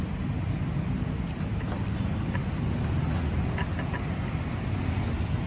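Steady low rumble of road traffic from the adjacent street and overhead toll road, mixed with wind buffeting the phone's microphone, with a few faint ticks.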